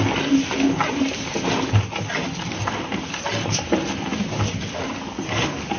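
Milk squirting from a Gir cow's teats into a steel pail during hand milking, in a steady rhythm of about two squirts a second.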